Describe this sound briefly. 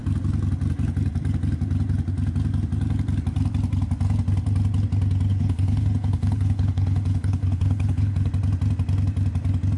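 Harley-Davidson Sportster Iron 883's air-cooled 883 cc V-twin idling steadily, with no revving.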